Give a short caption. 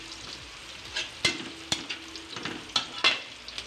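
Garlic and onion sizzling in hot oil in a stainless steel wok, with a metal spatula scraping and clinking against the pan at irregular moments as they are stirred.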